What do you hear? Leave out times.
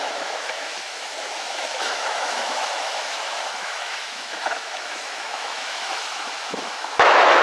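River drift ice: ice floes and slush drifting and rubbing together, a soft steady hissing rustle with a few faint clicks.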